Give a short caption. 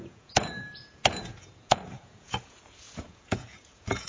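A large knife scraping the scales off a big river fish on a wooden chopping board.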